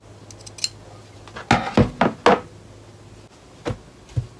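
Fabric shears cutting through knit fabric on a wooden tabletop: faint snips, then a quick run of four knocks about one and a half seconds in, then two softer thumps.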